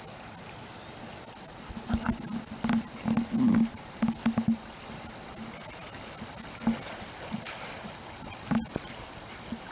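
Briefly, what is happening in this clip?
A dog swimming in a pond.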